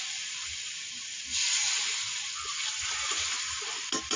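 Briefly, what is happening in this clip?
Food frying in hot oil in a metal wok, sizzling steadily while it is stirred, with the spoon clinking and scraping against the pan now and then.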